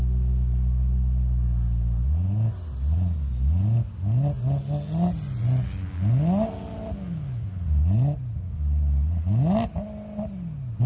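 BMW E92 M3's V8 idling, then from about two seconds in revved in a string of quick blips through its exhaust. A couple of sharp cracks come between revs, and it settles back to idle near the end.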